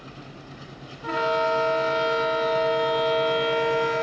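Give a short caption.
WDM-3D ALCO diesel locomotive's two-tone horn sounding in repeated blasts.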